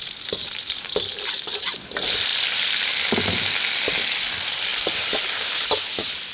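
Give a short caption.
Food sizzling in a hot wok as it is stir-fried, with a metal spatula clicking and scraping against the wok.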